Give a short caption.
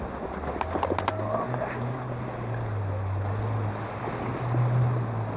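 A Chevrolet Niva's engine pulling under load as the car pushes through an ice-covered puddle.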